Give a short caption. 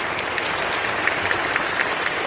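Audience applauding after an orchestra piece.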